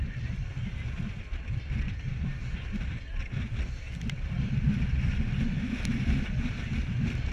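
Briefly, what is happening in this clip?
A small open boat running fast through a choppy sea: a gusting, rumbling wind-and-water roar on the microphone with a steady hiss of spray.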